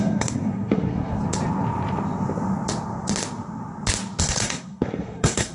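Ground firework burning with a steady hiss and irregular sharp cracking pops; the hiss fades after about four seconds while the cracks come in quick clusters near the end.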